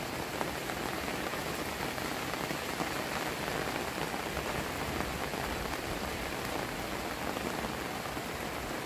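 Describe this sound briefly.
Heavy rain falling steadily onto standing floodwater, an even, unbroken hiss.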